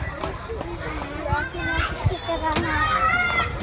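Children's voices at play, calling out and chattering, with a few short knocks partway through.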